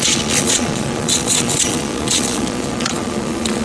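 Felt-tip marker drawn along a steel straightedge on a concrete floor: scattered faint scratchy ticks and taps, over a steady low hum.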